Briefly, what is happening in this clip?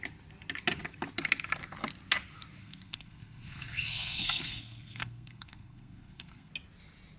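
Small plastic toy pieces and dolls being handled, giving a run of light, irregular clicks and taps.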